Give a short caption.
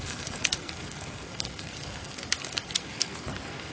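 Small campfire crackling faintly: scattered sharp pops and snaps over a soft hiss.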